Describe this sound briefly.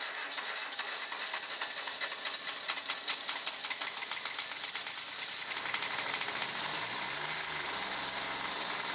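1987 Ford LGT14D garden tractor's three-cylinder Japanese diesel engine cold-started after sitting all winter, glow plugs preheated.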